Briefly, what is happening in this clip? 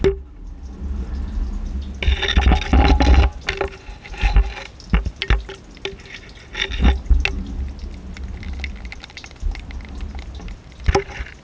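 Water dripping inside a rock-walled well shaft: sharp, separate drips and knocks that ring briefly in the shaft.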